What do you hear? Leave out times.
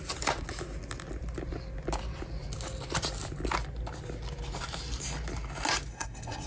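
Small cardboard blind box being opened by hand.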